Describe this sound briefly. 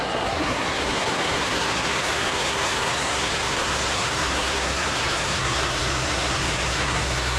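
Steady rush and splash of water from a small monsoon waterfall running over rocks into a shallow pebbly stream.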